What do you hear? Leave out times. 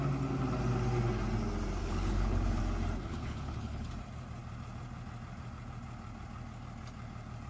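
Komatsu D20P bulldozer's diesel engine working, its pitch rising and falling under load.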